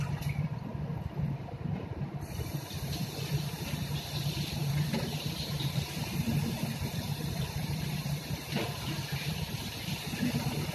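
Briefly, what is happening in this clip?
Steady low hum of a ship's machinery, with a few short knocks and clatters of kitchen utensils.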